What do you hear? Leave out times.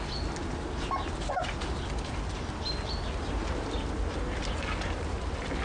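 Puppies and dogs moving about.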